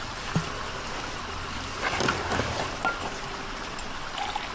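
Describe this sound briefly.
Water poured from a flask into an enamel mug, with a few light clicks.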